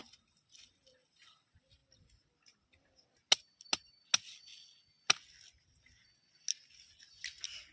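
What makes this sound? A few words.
coconut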